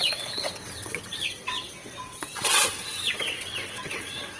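Chickens clucking with short chirping calls, and one brief noisy rush a little past halfway.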